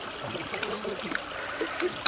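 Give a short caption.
Forest stream running steadily, with scattered small clicks of eating by hand and a thin steady high tone throughout. A few brief low hums of a man's voice break in now and then.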